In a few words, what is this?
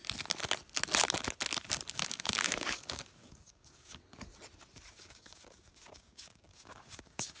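booster pack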